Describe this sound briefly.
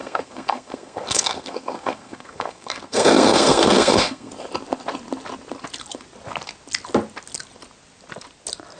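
Close-miked eating of spicy stir-fried instant noodles: about six loud slurps.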